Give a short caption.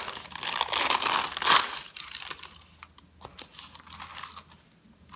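Parchment paper crinkling and rustling as a slab of soft marshmallow nougat is peeled off it and lifted, with many small crackling clicks.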